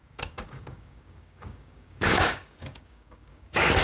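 A pneumatic brad nailer firing twice into wood, each shot a short sharp hissing pop, about a second and a half apart, with a few light clicks before them.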